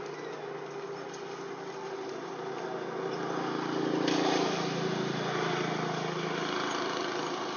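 Engine of a passing motor vehicle droning, swelling to its loudest near the middle and then fading.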